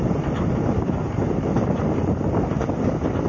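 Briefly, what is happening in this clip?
Express passenger train running, its wheels rumbling and rattling steadily on the track, heard through an open coach window.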